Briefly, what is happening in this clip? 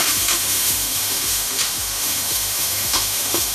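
Bacon sizzling and crackling in hot oil in a pan, stirred and turned with a metal spoon. A steady frying hiss with sharp pops and clicks scattered through it.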